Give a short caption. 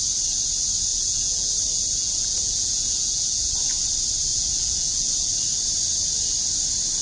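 Steady high-pitched drone of an insect chorus.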